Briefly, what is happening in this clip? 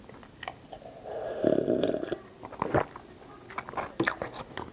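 Close-miked biting and crunching of frozen Ice Box ice chunks, with many sharp, irregular crunches.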